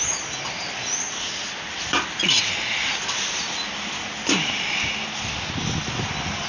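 A few sharp knocks and clanks from an aluminium ladder as a person steps and shifts on it, the two loudest about two and four and a half seconds in, over faint steady background noise.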